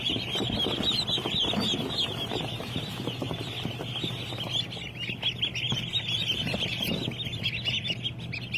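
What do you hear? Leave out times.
A box full of ducklings peeping continuously, a dense high-pitched chatter of many overlapping calls.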